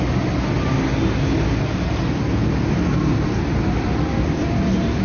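Steady rumble of road traffic from an elevated double-deck toll road.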